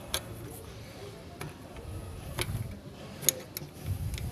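Steel spanner working a nut loose on a Maruti 800's accelerator cable mounting: a few irregular metallic clicks and ticks, with low handling knocks in between.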